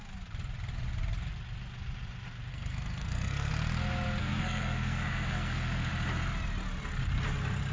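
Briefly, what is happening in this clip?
John Deere 5045 tractor's diesel engine running steadily while it pushes soil with a rear blade, its note swelling and fading in three stretches as the tractor works back and forth.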